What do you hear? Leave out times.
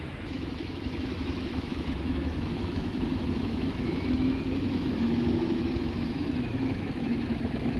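London bus engines running at a bus stop and pulling away.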